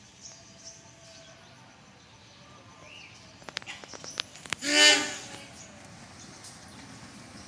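Diesel locomotive air horn sounding one short blast of about half a second, about four and a half seconds in, from a passenger train approaching slowly. A low rumble of the oncoming train grows toward the end.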